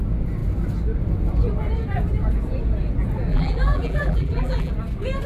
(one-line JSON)
{"title": "Shanghai, China - Line 10 (Shanghai Metro)", "date": "2013-11-23 19:01:00", "description": "from East Nanjing Road Station to Youdian Xincun Station, Binaural recording, Zoom H6+ Soundman OKM II", "latitude": "31.26", "longitude": "121.48", "altitude": "7", "timezone": "Asia/Shanghai"}